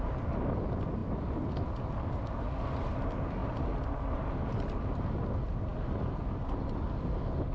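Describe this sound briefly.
Wind rumbling on a GoPro microphone while riding an e-bike, with a faint steady whine and a few short clicks or rattles.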